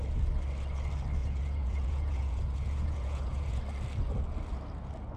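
Wind buffeting the microphone: a steady low rumble with a gusty hiss over it.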